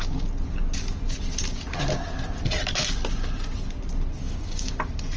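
Trading cards being handled and set down on a table: scattered light clicks and taps with soft rustling.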